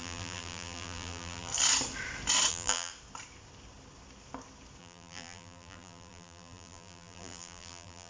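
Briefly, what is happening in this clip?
Spicy sauce sizzling in a wok.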